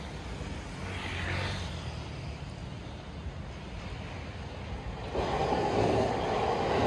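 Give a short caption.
Electric passenger train running past on the Umeda freight line.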